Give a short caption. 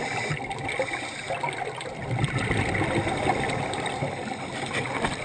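Underwater recording of a scuba diver's breathing.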